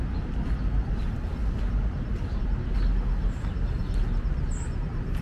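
City street ambience: a steady low rumble of traffic, with a few faint high chirps about three and a half and four and a half seconds in.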